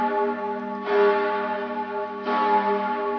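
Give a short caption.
The largest bell of a five-bell peal, a 1957 Bochumer Verein cast-steel bell tuned to A-flat (Asº) in the V7e profile, swinging and ringing alone.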